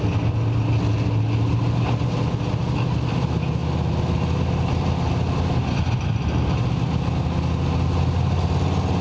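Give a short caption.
Dirt-track race car engine running hard at racing speed, heard from inside the cockpit, its pitch easing off and climbing back several times as the car goes through the turns and down the straights.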